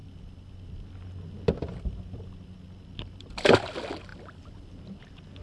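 A small bass thrown back into the lake hits the water with a short splash about two-thirds of the way through, the loudest sound here. A sharp knock comes about one and a half seconds in.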